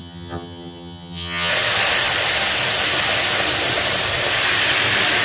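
Water poured into a pan of semolina roasted in hot ghee, hissing and sizzling loudly as it hits the hot fat; the hiss starts suddenly about a second in and holds steady.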